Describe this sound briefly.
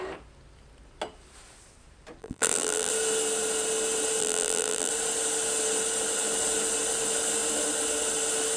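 Saeco Royal Cappuccino bean-to-cup coffee machine brewing a small coffee.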